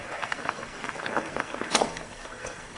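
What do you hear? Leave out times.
Mountain bike riding over a gravel and dirt forest track.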